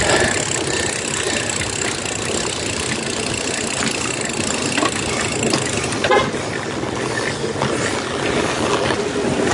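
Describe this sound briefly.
Pinarello Dogma road bike rolling along a wet road: a steady hiss of tyre and wind noise.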